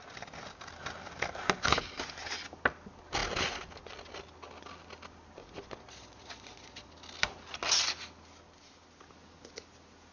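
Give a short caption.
Scissors cutting a circle out of a sheet of paper: spells of snipping and paper rustling, with a few sharp clicks between.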